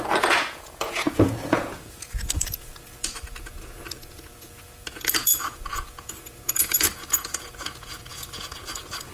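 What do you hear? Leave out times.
Steel ring gear bolts and lock tabs clinking and rattling as they are handled and set into a differential carrier.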